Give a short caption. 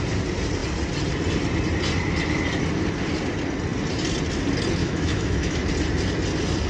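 Freight tank wagons rolling slowly past at close range.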